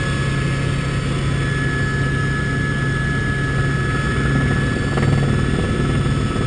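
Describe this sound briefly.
Helicopter in flight, heard from inside the cabin: a steady drone from the rotor and engine, with a steady high-pitched whine over it.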